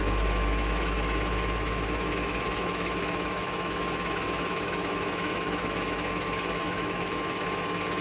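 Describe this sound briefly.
Film projector running: a steady mechanical whirr and clatter with a constant hum.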